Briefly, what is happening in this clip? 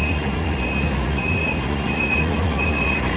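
Toyota forklift's reversing alarm beeping as it backs away from the truck.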